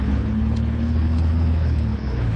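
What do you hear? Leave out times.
Steady city road traffic: cars and buses passing.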